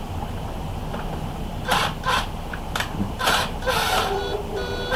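Metal clicks and scrapes from a motorcycle fork spring compressor tool being worked loose from the fork, a string of separate knocks starting about one and a half seconds in.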